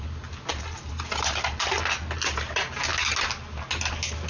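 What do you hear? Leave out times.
Fresh bok choy being pulled apart by hand: irregular crisp snaps, crackles and rustles over a steady low hum.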